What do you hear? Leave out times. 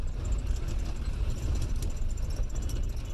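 A taxi's engine and road noise heard from inside the cabin while it drives: a steady low rumble.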